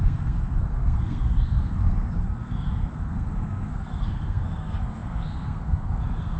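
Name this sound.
wind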